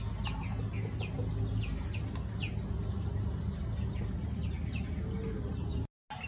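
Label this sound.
songbird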